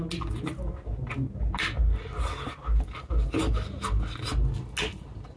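Close-miked eating sounds: soft, scattered clicks and crackles of chewing fried fish, two of them sharper, over faint low thumps.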